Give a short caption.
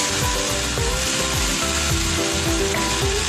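Kale and sliced bell peppers sizzling in oil in a wok, stirred and turned with a wooden spatula. The sizzle swells and eases in waves, with scattered light knocks of the spatula against the pan.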